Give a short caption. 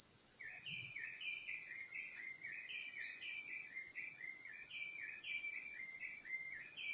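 Tropical forest ambience: a steady high-pitched drone of insects, over which a bird sings a long run of quick repeated chirping phrases, pausing briefly and singing again.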